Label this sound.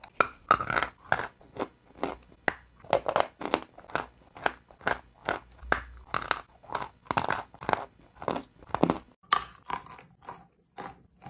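chalk chewing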